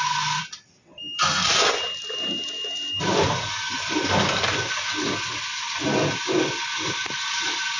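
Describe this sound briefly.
Automatic screw and nail pouch packing machine running.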